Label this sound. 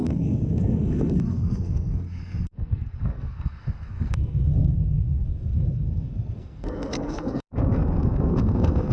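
wind noise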